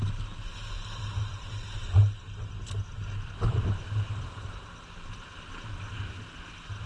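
Wind rumbling on the microphone over the wash of water around a small wooden fishing boat at sea, with a few dull knocks, the loudest about two seconds in and another about three and a half seconds in.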